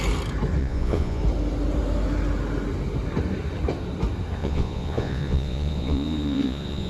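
Class 350 Desiro electric multiple unit moving along the platform close by: a steady low rumble of wheels and bogies, with scattered clicks of the wheels over the rail and a faint steady whine.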